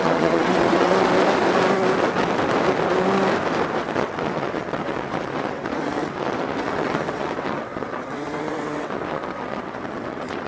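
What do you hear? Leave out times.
Enduro dirt bike engine heard from the rider's own machine, revving up and down as it is ridden along a dirt track.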